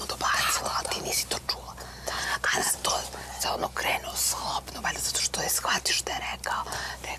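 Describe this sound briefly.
Two women talking to each other in whispers.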